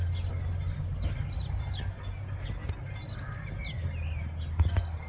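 Many small birds chirping in quick, short calls over a steady low rumble, with one sharp knock just before the end.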